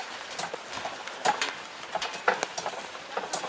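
Wooden handcarts with spoked wheels rolling over a dirt trail as they are pulled, giving irregular knocks, clicks and rattles from the wheels and loaded frames, about two or three a second, mixed with footsteps.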